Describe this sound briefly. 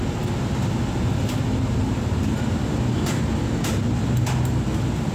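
Computer mouse and keyboard clicking now and then as web pages are opened and scrolled, over a steady low mechanical hum in the room.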